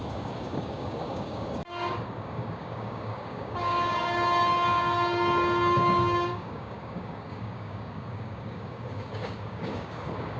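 Passenger train running with a steady rumble, and a train horn that gives a brief toot about one and a half seconds in, then a steady blast of about three seconds around the middle.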